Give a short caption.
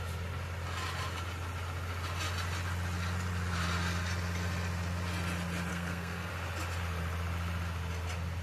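John Deere 3350 tractor's diesel engine running steadily under load as it pulls a disc harrow.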